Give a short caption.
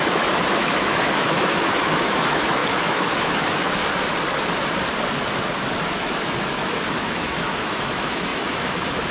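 Steady rush of flowing water, even and continuous.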